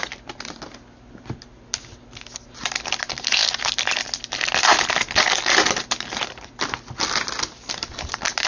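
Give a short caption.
Foil trading-card pack wrappers crinkling and tearing as packs are handled and opened, in irregular bursts with short pauses between them.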